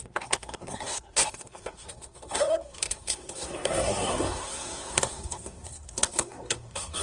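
Metal tools and clamps clinking and knocking in a quick irregular run as hands work on rusted hose clamps and the fuel line under a van, with a longer rustling scrape around four seconds in.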